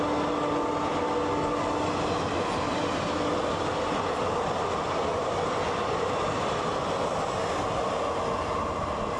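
Passenger coaches of an express train rushing past close by at speed: a loud, steady rush and rumble of wheels on the rails.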